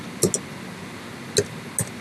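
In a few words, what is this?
computer keyboard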